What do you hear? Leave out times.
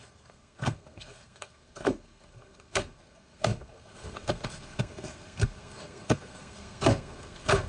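Fingers poking and pressing a mound of homemade glitter slime, making sharp wet pops and clicks as trapped air bursts out of the holes.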